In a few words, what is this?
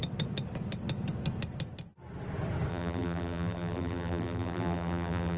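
wire brush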